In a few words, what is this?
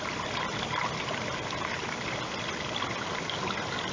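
stream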